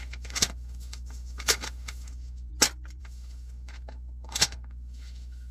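Steady low hum of an idling semi truck, with four short sharp handling clicks spread through it.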